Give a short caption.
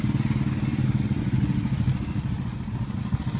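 Several Royal Enfield Bullet motorcycles riding past in a group, their single-cylinder engines thumping in a fast, low beat.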